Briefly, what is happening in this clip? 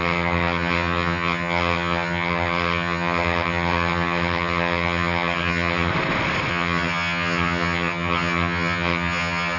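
Onboard sound of a Yamaha YZF-R1 sport bike held at about 300 km/h: a loud, steady mix of heavy wind rush and the inline-four engine running at high revs.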